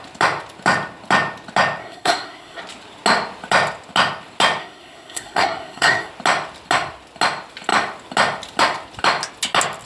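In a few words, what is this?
mallet and chisel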